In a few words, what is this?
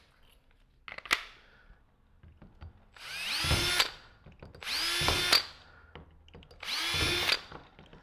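cordless drill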